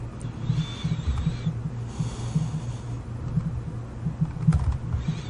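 A few faint computer mouse clicks over a low steady hum, with two soft breaths, one about half a second in and one near the end.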